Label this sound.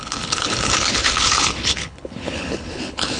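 chewing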